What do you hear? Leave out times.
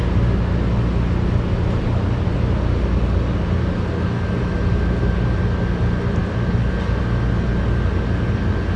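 Steady low mechanical hum with an even background hiss: the drone of a restaurant kitchen's machinery.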